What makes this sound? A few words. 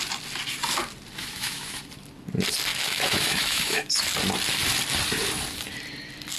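bubble wrap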